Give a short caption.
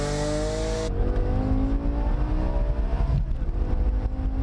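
A car engine revving up and down with heavy wind buffeting on the microphone.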